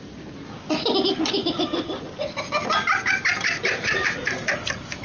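A person laughing, starting about half a second in and breaking into a fast run of short bursts.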